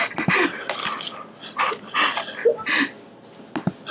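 Short, breathy bursts of a person's voice, broken up and muffled, with two sharp clicks near the end.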